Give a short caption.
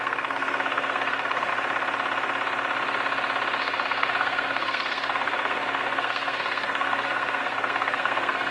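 Home-movie film projector running: a steady mechanical whir with a fast, even flutter.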